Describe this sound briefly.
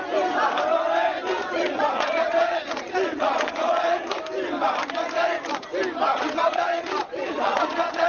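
A large, loud crowd of football fans, many voices calling out at once and overlapping with no break.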